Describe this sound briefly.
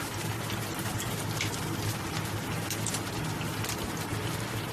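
Nuggets deep-frying in hot oil in a kadai: a steady crackling sizzle with scattered pops.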